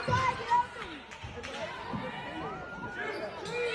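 Basketball bouncing a few times on a hardwood gym floor, mostly in the first two seconds, with voices calling and talking around it in an echoing gym.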